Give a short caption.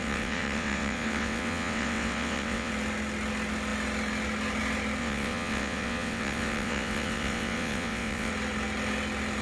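A steady machine hum at one constant low pitch, unchanging throughout.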